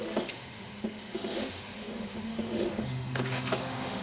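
Thick tomato sauce sloshing as a long wooden paddle stirs a large stockpot, with a few knocks of the paddle in the pot. A steady low hum runs underneath.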